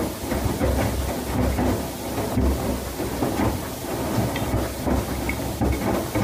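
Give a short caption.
Siemens iQ700 front-loading washing machine's drum turning the wet load during a 60 °C whites wash: an uneven run of soft thuds and sloshes as the laundry tumbles.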